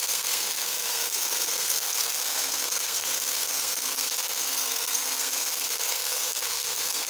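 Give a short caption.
Beef and bacon patties sizzling in hot fat in an electric frying pan: a steady crackling hiss.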